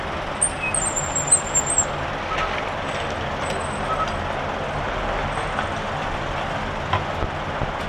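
Steady city street noise from passing traffic, with a few scattered clicks and a brief high squeal about half a second in.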